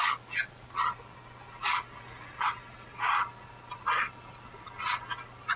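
A series of short, soft scratching strokes, about ten of them at irregular intervals of half a second to a second, like a brush, tool or nib drawn briefly across a hard surface.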